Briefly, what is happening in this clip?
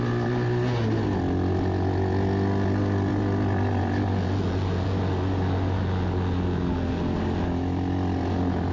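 Taotao ATV engine running steadily under throttle on a dirt trail.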